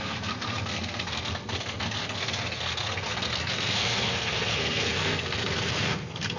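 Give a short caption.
A vehicle engine running at a steady, even speed close to the microphone.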